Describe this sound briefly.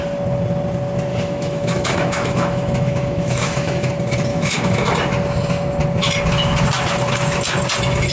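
Scattered clicks, taps and knocks of hands working a ceiling light fixture and shifting on an aluminium stepladder, over a steady hum with a faint constant tone.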